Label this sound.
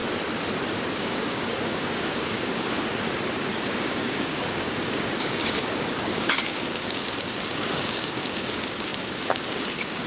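frying food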